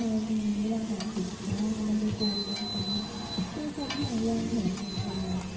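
Roti frying in oil on a large flat griddle, sizzling steadily, with occasional light metal clicks and indistinct voices in the background.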